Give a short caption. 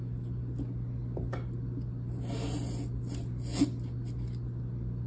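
Small serrated knife sawing and scraping through a pumpkin's rind in short, irregular cuts.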